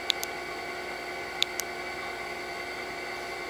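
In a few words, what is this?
phone button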